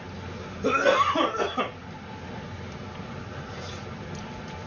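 A person coughing once, about a second in, just after a short click; a low steady hum runs underneath.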